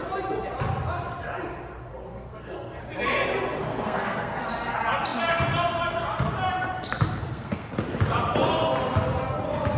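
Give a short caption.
A basketball being dribbled on a gym floor, with repeated bounces, amid voices from players and spectators echoing in a large hall.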